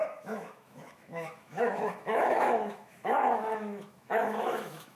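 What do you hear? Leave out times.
A dog barking and growling while play-fighting.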